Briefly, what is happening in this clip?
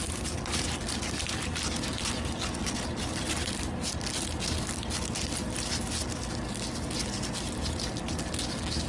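Water spraying steadily from a shower head onto a bathing eclectus parrot.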